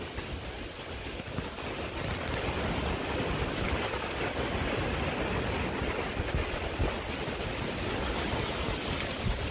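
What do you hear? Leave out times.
Wind buffeting the microphone: a steady rushing noise with irregular low rumbles.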